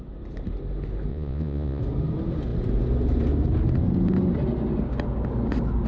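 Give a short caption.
Mini Cooper S (F56) turbocharged 2.0-litre four-cylinder engine with an aFe Magnum FORCE Stage-2 cold air intake, accelerating in sport mode.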